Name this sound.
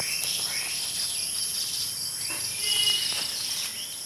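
insects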